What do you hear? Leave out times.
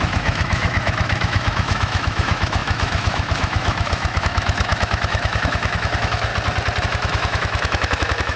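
Hand tractor's single-cylinder diesel engine running steadily under load as it drives its cage wheels through a muddy rice paddy: a fast, even chugging throughout.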